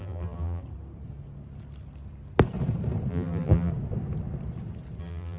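Aerial firework shells bursting: two sharp booms about a second apart near the middle, each trailing off in a low rolling echo.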